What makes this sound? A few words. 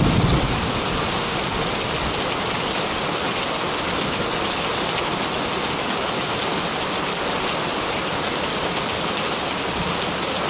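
thunderstorm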